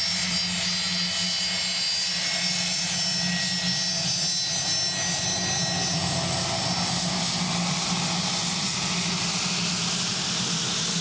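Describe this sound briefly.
JASDF U-4 (Gulfstream IV) business jet's twin Rolls-Royce Tay turbofans at taxi power as the jet taxis past: a steady low hum under several high whining tones.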